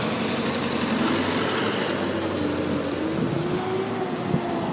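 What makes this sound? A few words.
tractor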